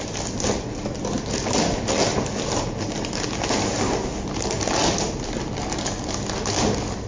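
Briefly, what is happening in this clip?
Plastic courier mailer bag rustling and crinkling as hands tear it open and handle it, with irregular small crackles and ticks.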